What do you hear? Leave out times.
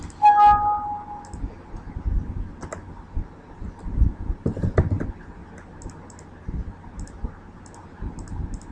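Scattered computer keyboard keystrokes and mouse clicks as a partition name is typed and a drop-down menu is clicked, with a few dull knocks.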